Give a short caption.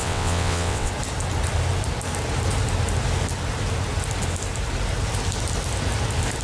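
Freight train of empty intermodal well cars rolling past: a steady rumble of steel wheels on rail, with scattered light clicks and rattles.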